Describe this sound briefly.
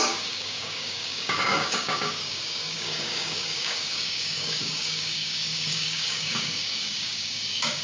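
Metal spatula stirring snails in their shells in a stainless steel pot, the shells clattering against each other and the pot in a long rattling stretch.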